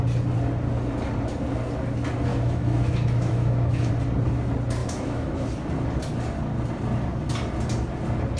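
Whirlpool front-load washer and dryer running side by side: a steady low hum with irregular light clicks and knocks.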